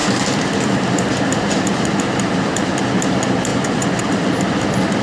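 Small screwdriver tip scraping and ticking against the metal pins of a computer mouse's button microswitch, giving rapid, irregular light clicks over a steady low hum.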